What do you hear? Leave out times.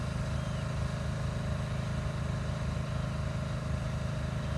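Steady low mechanical drone, like an engine or generator running at a constant speed.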